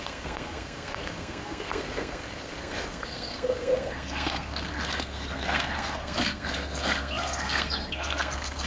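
Outdoor rural ambience with birds chirping. From about halfway the chirps and clicks come thicker over a steady low hum, and near the end there is a fast, even trill of high chirps.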